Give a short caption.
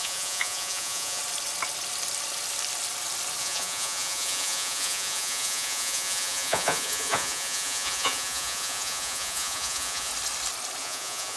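Chopped onions and vegetables sizzling steadily in hot oil in a pan, with scattered sharp pops and clicks.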